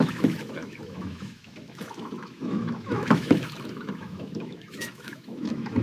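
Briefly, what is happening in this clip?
Small rowing boat being rowed: oars dipping and splashing in the lake water.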